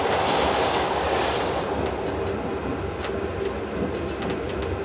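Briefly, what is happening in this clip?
Ride noise inside a moving passenger train: a steady rumble of wheels on rails with a faint steady hum.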